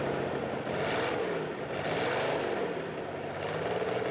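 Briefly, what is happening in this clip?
1951 Scripps 302 V12 marine engine (894 cubic inches, unrestored) running just after start-up.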